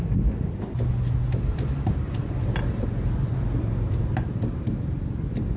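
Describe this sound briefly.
Stone mortar and pestle pounding chili paste.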